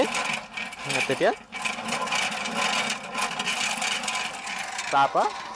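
Hand-cranked honey extractor being turned: its rusty gear drive gives a steady whirring with fast rattling clicks as the comb frames spin inside the galvanised drum, easing off near the end.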